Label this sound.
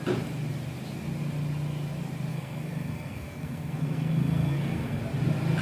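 motor hum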